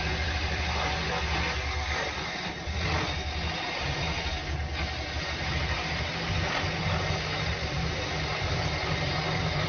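Woodstar SD 16 scroll saw running, its reciprocating blade cutting through a wooden board: a steady low buzz.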